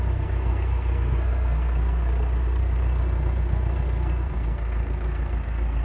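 Zetor Crystal 8011 tractor's diesel engine idling steadily, heard from inside the cab.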